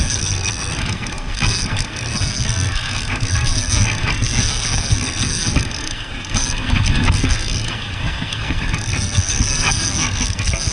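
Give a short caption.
Spinning reel being cranked to retrieve line, its gears whirring and clicking steadily.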